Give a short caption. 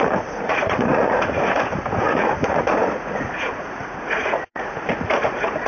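Drain inspection camera and its push rod being pulled back through the pipe: an irregular run of clicks, knocks and scraping with no steady rhythm.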